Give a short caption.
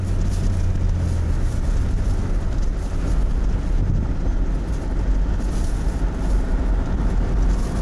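Steady road and engine noise of a car driving on a freeway, heard from inside the cabin.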